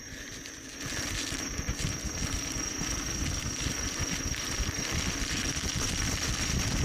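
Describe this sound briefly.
Gotway MSuper3 electric unicycle being ridden on a gravel path: its tyre rolls over the gravel, mixed with wind rushing over the microphone.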